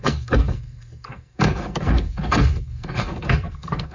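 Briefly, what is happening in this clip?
A Porsche 911 GT3's manual gear lever, fitted with an aftermarket Numeric short shifter, being worked through the gates by hand: a run of sharp clunks and clicks, about ten in all, as it snaps in and out of gear.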